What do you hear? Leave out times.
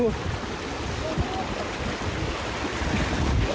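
River water rushing over rocks, a steady rush, with wind buffeting the microphone in low thumps.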